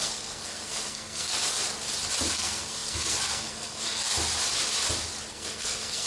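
Butcher's knife cutting and trimming raw pork on a steel table: a series of irregular soft swishes and rustles, with a few low dull thumps in the middle.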